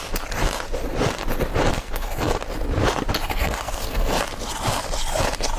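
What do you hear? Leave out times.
Close-miked biting and chewing of white shaved ice: a dense, continuous run of crunches as the icy chunks are crushed between the teeth.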